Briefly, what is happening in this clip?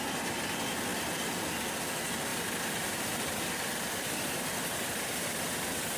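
Commercial bubble-type vegetable washing machine running: a steady, even noise of spray nozzles and churning water in the wash tank, with faint steady tones from its motors.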